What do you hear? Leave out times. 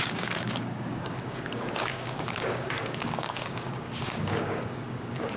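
Plastic wrappers of individually packed rice cakes crinkling and rustling as they are handled and laid out, in irregular crackles, over a faint low steady hum.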